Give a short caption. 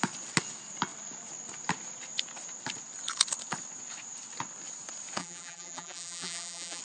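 A basketball bouncing on an asphalt court and sneakers slapping the pavement, heard as irregular sharp knocks while players run up the court.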